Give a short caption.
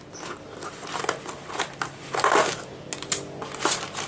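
Plastic packaging crinkling and rustling in irregular bursts as hands pull a small cardboard box out of its clear plastic wrap and mailer bag.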